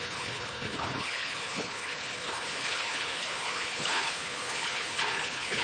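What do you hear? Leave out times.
Santa Fe 3751, a 4-8-4 steam locomotive, working a passenger train toward the listener: a steady hiss of steam with scattered knocks from the running gear and rails.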